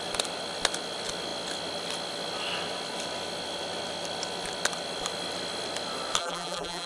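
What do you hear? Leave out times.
Raccoon chewing dry dog food close to the microphone: scattered, irregular sharp crunches over a steady background hiss.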